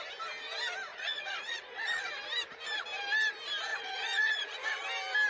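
Black-legged kittiwake colony calling, with many birds' calls overlapping into a continuous chorus and a few louder single calls in the second half.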